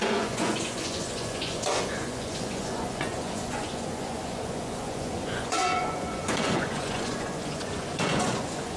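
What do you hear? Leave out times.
Kitchen clatter: stainless steel bowls knocked and set down on a steel counter, about half a dozen sharp clanks over a steady hiss of kitchen noise.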